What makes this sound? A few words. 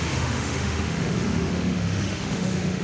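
motor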